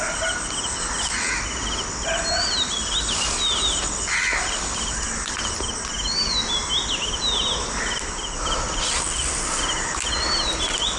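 Small birds chirping in short repeated calls over a steady trilling of insects, with a few sharp clicks, the loudest near the end.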